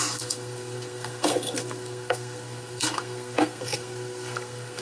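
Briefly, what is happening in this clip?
KitchenAid Ultra Power stand mixer running with a steady motor whine while creaming butter for buttercream frosting.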